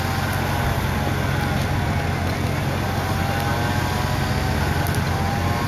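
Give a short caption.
Off-road 4x4 engine revving up and down repeatedly as the vehicle drives through mud, over a steady low hum.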